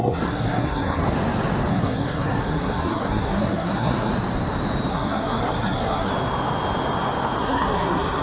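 Electric RC plane in flight, recorded onboard: a steady rush of wind and propeller noise with a thin high motor whine that drops slightly in pitch about four and a half seconds in, then holds.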